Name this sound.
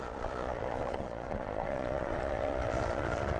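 motorcycle engine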